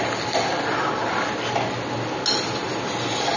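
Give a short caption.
Metal spatula stirring thick kadhi in a steel kadhai.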